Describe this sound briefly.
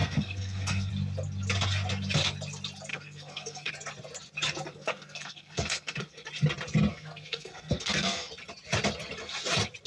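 Scattered clicks and taps of a spoon against the batter bowl and the nonstick plates of an electric corn-dog waffle maker as batter is spooned in, with the clunk of its lid being shut.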